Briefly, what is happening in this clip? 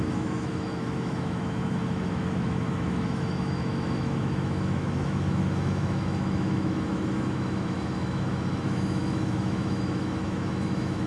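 MAN Lion's City Euro 6 city bus with its D0836 LOH six-cylinder diesel idling steadily at a standstill.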